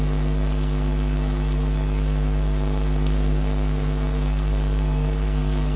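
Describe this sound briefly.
Steady electrical hum from the recording setup, with a few faint computer mouse clicks scattered through.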